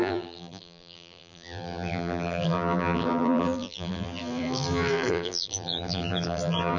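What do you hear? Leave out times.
Holstein-Friesian dairy cows mooing, about nine long, drawn-out moos one after another with short gaps, some rising and falling in pitch.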